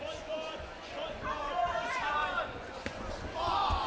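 Raised voices shouting from ringside during a boxing bout, over dull thuds of feet and gloves on the ring canvas, with one sharp crack about three seconds in.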